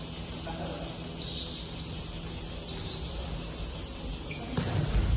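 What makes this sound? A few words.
insects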